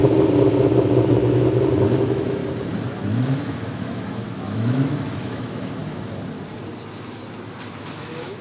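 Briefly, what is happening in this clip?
BMW 3.0 CSL Group 2 race car's 3.2-litre straight-six being blipped on the throttle during warm-up.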